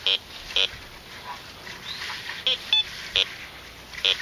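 Bounty Hunter Land Ranger Pro metal detector giving a string of short, choppy beeps, about six of them, as its search coil sweeps over iron and trash in the ground in discrimination mode 4.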